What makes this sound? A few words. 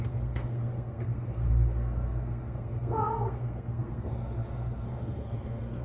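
cat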